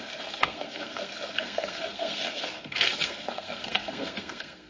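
Wire whisk beating eggs and sugar in a glass bowl: a steady scratchy swishing with light clicks of the wires against the glass, briefly louder about three seconds in.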